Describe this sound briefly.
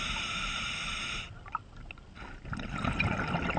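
Scuba diver breathing through an open-circuit regulator underwater: a short hissing inhalation.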